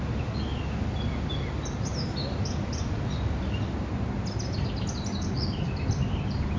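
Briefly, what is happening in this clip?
A small bird chirping and twittering in quick, high notes over a steady low rumble of outdoor background noise.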